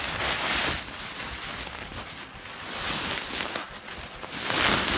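Loose potting media (sand, rice-husk soil and topsoil) being scooped, poured and mixed, a rustling, scraping noise that swells near the start and again about five seconds in.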